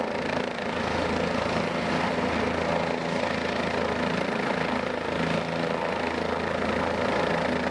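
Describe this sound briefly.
Medical helicopter's turbine engine and rotor running steadily while it sits on the ground, a steady whine over a low rotor rumble.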